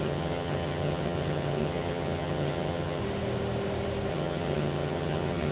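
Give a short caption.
Cabin sound of a 2002 Blue Bird CS transit bus with a Cummins ISC inline-six diesel and Allison B400R automatic: the engine and driveline running with a steady hum.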